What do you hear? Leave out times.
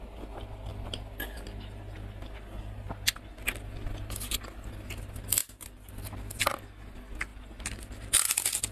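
Close-miked eating: a metal fork clicking and scraping against a stone mortar and wet chewing of sauce-soaked fried tofu and chilies, over a low steady hum.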